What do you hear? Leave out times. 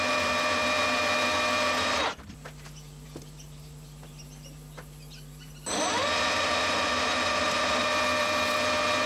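Metal lathe running and turning aluminium round stock, a steady machine whine with several fixed tones.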